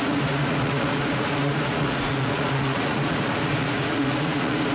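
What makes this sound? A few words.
engine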